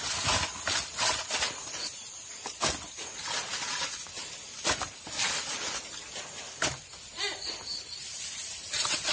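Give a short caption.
Raw jackfruit bulbs and salt being handled in a plastic tub: scattered rustles with a few sharp knocks in between.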